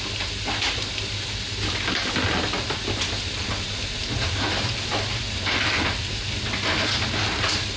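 Scattered faint clicks, knocks and rustles of things being handled in a low kitchen cabinet, over a steady low hum.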